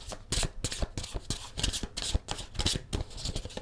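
A deck of tarot cards being shuffled by hand: a quick, uneven run of card flicks and taps as the cards are cut and slid between the hands.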